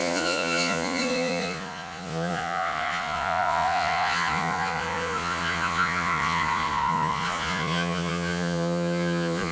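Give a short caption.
Cars doing burnouts and donuts: engines held at high revs with a wavering note while the rear tyres spin and squeal.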